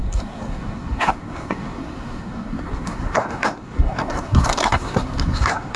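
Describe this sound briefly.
Cardboard Funko Pop box and the figure's clear plastic tray being handled and opened.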